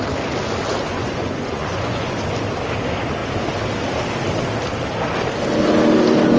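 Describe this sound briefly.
Steady rush of water and wind with boat engines running in the background.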